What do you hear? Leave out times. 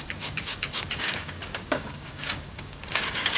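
Rapid back-and-forth rubbing strokes against car window glass during window-tint film fitting.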